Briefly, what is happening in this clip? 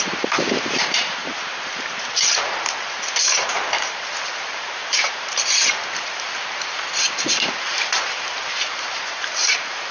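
BHK Bushcrafter knife scraping and shaving bark off a wooden stick in short, irregular strokes.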